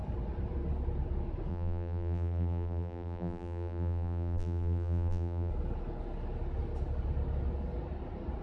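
City bus running, heard from inside the cabin: a steady low rumble of engine and road noise with a faint steady whine on top, and a couple of light clicks about halfway through.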